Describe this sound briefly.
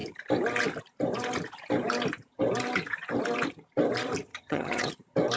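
Brastemp 15 kg top-load washing machine agitating on turbo in its wash stage.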